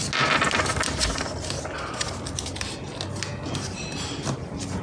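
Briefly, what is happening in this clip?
A sheet of paper being folded and creased by hand: soft rustling and rubbing, broken by a few short, sharp crinkles as the folds are pressed flat.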